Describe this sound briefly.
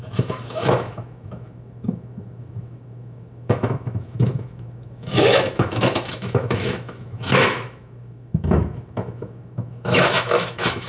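Knife peeling and cutting sugar cane on a wooden cutting board: irregular scraping strokes as the blade shaves off the tough rind, and knocks of the blade on the board.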